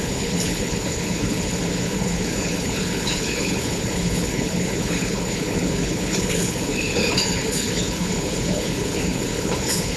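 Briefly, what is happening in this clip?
Teppanyaki griddle cooking: scattered sharp clinks of metal spatulas over a steady low drone.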